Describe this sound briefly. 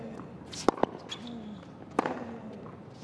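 Tennis rallies on a hard court.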